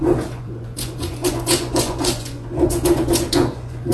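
Fingertips rubbing an Iron Orchid Designs décor transfer through its plastic backing sheet, burnishing it onto paper: quick rubbing strokes, several a second, in two runs about a second in and again near three seconds.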